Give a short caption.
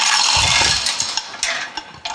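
Hand-operated chain hoist on a gantry crane being worked to lower a heavy cast-iron forge.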